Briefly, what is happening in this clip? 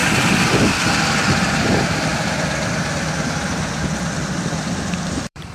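Vehicle engines idling.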